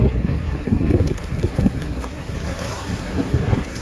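Wind buffeting the phone's microphone: an uneven, gusting low rumble.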